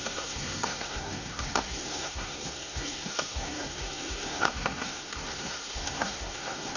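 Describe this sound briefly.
Chopped onions sizzling in hot oil in a frying pan while a spatula stirs them, scraping and clicking against the pan over a steady frying hiss.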